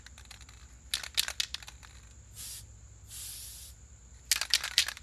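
Aerosol spray-paint can: bursts of rattling clicks as the can is shaken, about a second in and again near the end, with short hisses of spray between, around two and a half to three and a half seconds in. A low steady hum runs underneath.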